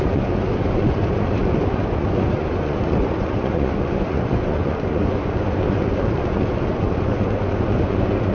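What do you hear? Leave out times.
Steady car-interior road noise while driving on a wet road.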